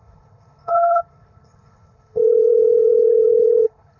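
Phone call being placed: a short beep about a second in, then one steady ringing tone lasting about a second and a half as the line rings.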